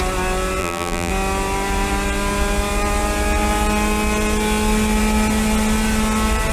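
Mazda MX-5 race car's four-cylinder engine at full throttle, heard from inside the cockpit, its pitch climbing slowly and steadily as the car accelerates through one gear. A low rumble of road and wind noise runs beneath.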